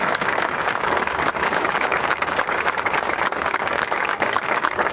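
Crowd applauding, a dense stretch of clapping that greets a placement announcement.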